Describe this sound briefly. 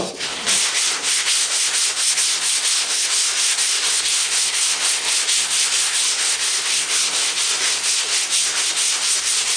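A hand sanding block is rubbed back and forth in quick, even strokes over FeatherFill G2 polyester primer on a car body panel: a steady scraping.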